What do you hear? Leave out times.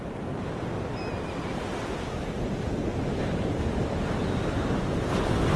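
Ocean surf: waves washing in and ebbing in slow swells, with a few faint short chirps.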